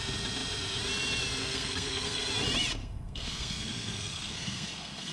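Cordless drill with a small 3/16-inch bit boring a pilot hole through a car's firewall. The motor runs steadily with a whine, stops briefly a little past halfway, then runs again.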